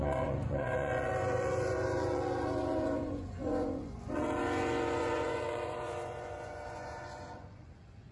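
Freight diesel locomotive's multi-chime air horn sounding close by in a series of blasts: two short ones, a long one, a short one and a final long blast that fades out near the end. Under it runs the rumble of the passing train.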